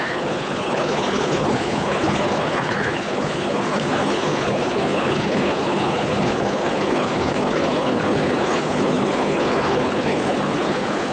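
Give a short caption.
Electric RC racing cars running on an indoor track.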